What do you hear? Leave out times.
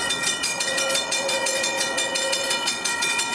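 NJ Transit commuter train led by a GP40FH-2 diesel locomotive running through on the rails, a steady rumble of wheels and engine.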